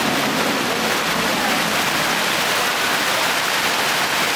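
Muddy flash floodwater rushing across a street, a steady, dense rushing noise, with rain falling.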